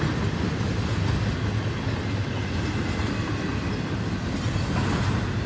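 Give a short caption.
Double-stack intermodal freight train's well cars rolling past at steady speed: steady wheel-on-rail noise, heaviest in the low end, with scattered clicks of the wheels.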